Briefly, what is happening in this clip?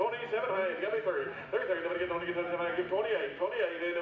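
A man's auctioneer chant, rapid bid-calling held mostly on one steady pitch with quick rising and falling runs.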